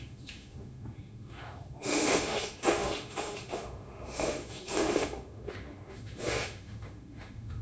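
A person slurping rice vermicelli noodles from a bowl of noodle soup: about five short, loud slurps between one and a half and six and a half seconds in, with quieter chewing and mouth sounds between them.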